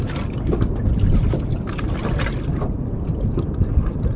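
Small boat on a choppy sea: water slapping and lapping against the hull in short irregular splashes over a steady low rumble.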